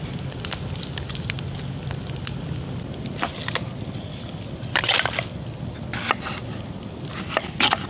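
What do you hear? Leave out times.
Wood campfire crackling, with sharp, irregular cracks and pops.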